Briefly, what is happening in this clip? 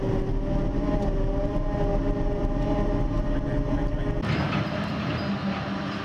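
Claas Jaguar 890 self-propelled forage harvester running steadily as it chops grass and blows it into a trailer: a loud drone with several steady whining tones over a deep rumble.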